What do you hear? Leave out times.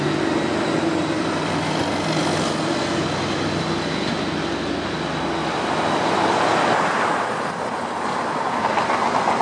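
City street traffic.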